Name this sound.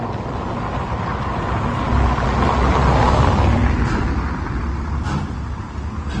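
steam locomotive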